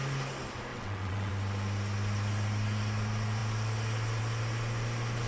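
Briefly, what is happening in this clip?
Turbocharged Nissan Micra engine heard from inside the cabin under hard acceleration.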